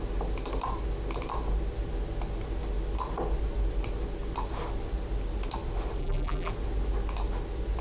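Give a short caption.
Typing on a computer keyboard: scattered key clicks at an uneven pace, over a faint steady hum.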